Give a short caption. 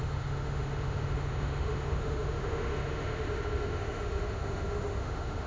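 Low, steady rumble of TasRail locomotive TR03's diesel engine approaching in the distance.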